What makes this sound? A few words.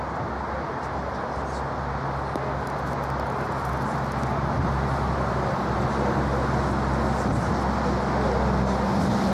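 traffic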